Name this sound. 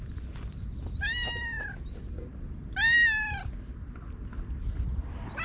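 cat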